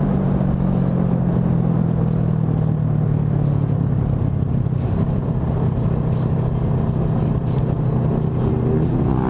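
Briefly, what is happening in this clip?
Kawasaki ER-6n's parallel-twin engine accelerating hard through the gears.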